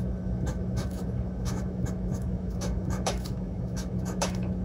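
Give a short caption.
Black marker writing letters on paper: a series of faint, short pen strokes over a low steady hum.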